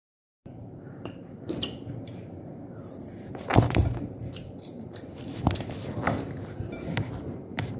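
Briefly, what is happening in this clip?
Close-up eating sounds: chewing and a fork clicking on a plate, with a few sharper knocks, over a low steady hiss.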